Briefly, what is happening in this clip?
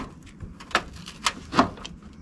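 Zinc sheet-metal flashing being handled and fitted on a roof: irregular clanks, taps and knocks of the metal against the battens and tiles.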